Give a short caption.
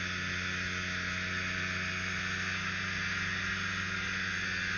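Snowmobile engine running under way.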